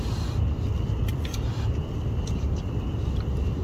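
A steady low rumble, with a few faint clicks of a utensil against a metal camping pot as food is taken from it.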